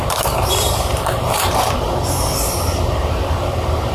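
Plastic snack packaging crinkling and rustling as it is handled, with a few sharp crackles in the first two seconds, over a steady low rumble.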